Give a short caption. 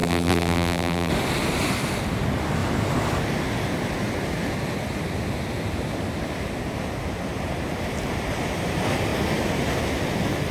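Sea waves washing and breaking on the rocks of a shoreline, swelling and easing, with wind buffeting the microphone.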